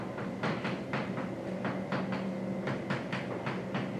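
Chalk writing on a blackboard: a quick, irregular run of short taps and scraping strokes as symbols are chalked in.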